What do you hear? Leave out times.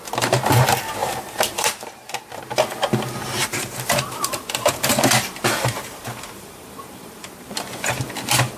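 Irregular clicks, knocks and rattles of a robot vacuum's plastic body being handled and turned over on a wooden workbench.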